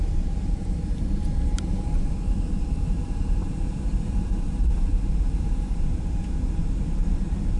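Cabin noise inside a Boeing 737-800 taxiing: a steady low rumble from its CFM56 engines at taxi power and the wheels on the taxiway, with a faint steady tone above it. A single sharp click about one and a half seconds in.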